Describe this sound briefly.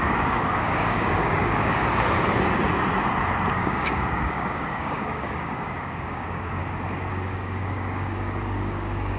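Road traffic.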